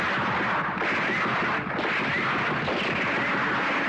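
Heavy, continuous gunfire and artillery blasts from a film battle soundtrack, merging into one dense, unbroken wash of noise with no gaps between the shots.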